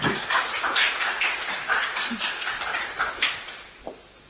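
Scattered applause from a small audience, dying away about three and a half seconds in.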